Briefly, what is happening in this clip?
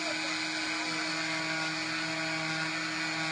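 Electric oscillating cast saw with a dust-extraction vacuum, cutting a fiberglass leg cast open.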